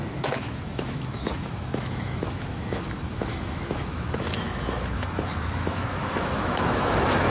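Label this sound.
footsteps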